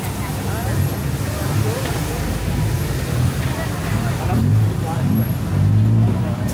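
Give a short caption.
Busy street ambience: many people talking around the walker while motor traffic runs along the street.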